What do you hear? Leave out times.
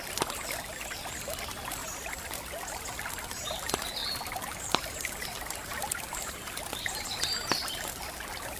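Running water trickling steadily with small birds chirping over it.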